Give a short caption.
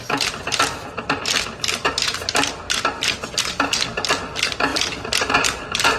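Many martial-arts staffs striking one another in a group drill.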